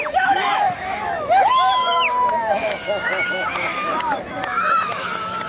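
Several people shouting and calling out at once, high children's voices among them, with a long held shout about one and a half seconds in and shrill drawn-out calls near the end.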